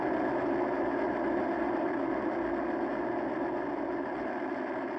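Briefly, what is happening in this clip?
Recorded GP38-2 diesel locomotive working in a yard, its engine running steadily.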